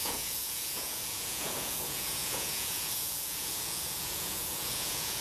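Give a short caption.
Gravity-feed air spray gun hissing steadily at about 2 bar as it sprays a first coat of paint onto a car body.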